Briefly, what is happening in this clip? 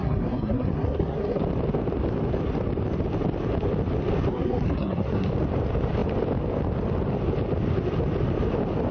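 Steady wind noise buffeting the microphone as it moves along on an electric bike.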